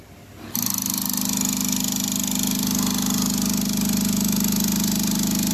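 Air-operated 10,000 psi hydraulic pump kicking in suddenly a little under a second in as its foot pedal is pressed, then running steadily with a fast, even pulsing hum and air hiss as it pressurises the hose crimper.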